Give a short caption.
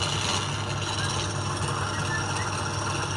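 Flat steel scraper cutting palm wood spinning on a lathe: a steady rasping scrape over the constant hum of the lathe's motor. The scraping breaks off briefly several times.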